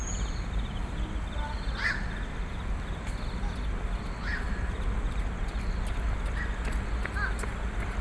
Tamsui District, New Taipei City - Take a walk
Walking along the track beside the MRT, Take a walk, Bicycle voice, MRT trains
Please turn up the volume a little. Binaural recordings, Sony PCM D100+ Soundman OKM II
New Taipei City, Taiwan, 5 April 2014, 18:31